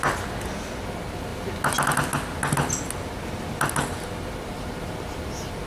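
Light clicks of a table tennis ball striking the table or a bat: two single ticks near the start, a quick run of ticks about one and a half seconds in, then a few scattered ticks.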